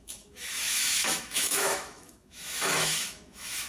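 A hand rubbing and smoothing a strip of masking tape down onto a laminate worktop, in two long strokes that each build and then stop sharply, and a shorter stroke near the end.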